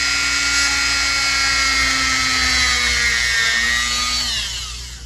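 Dremel rotary tool with a conical grinding-stone bit running at a steady whine while it starts a hole in thin styrene sheet. About three and a half seconds in it is switched off and the whine falls in pitch and fades as the tool spins down.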